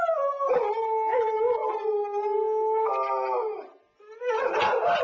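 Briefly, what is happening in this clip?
Dogs left home alone howling.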